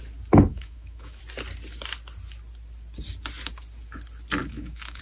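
A shrink-wrapped cardboard box being handled: a single thump about half a second in, then faint crinkling and scratching as fingers pick at the plastic shrink-wrap to tear it open.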